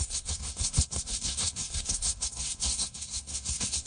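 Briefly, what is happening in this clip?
A silicone spatula stirring granulated sugar in a glass bowl.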